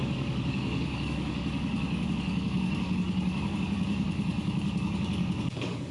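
Motorcycle engine idling with a fast, even pulse, cutting off about six seconds in, followed by a few short clicks.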